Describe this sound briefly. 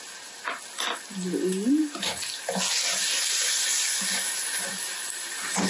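Ground beef and tomato sauce sizzling in a hot pan while a spatula stirs it, with scattered knocks and scrapes of the spatula against the pan.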